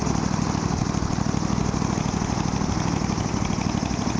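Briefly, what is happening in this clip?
Briggs & Stratton 23 hp V-twin four-stroke engine of a paramotor trike, running steadily while it turns a two-blade propeller through a belt reduction drive.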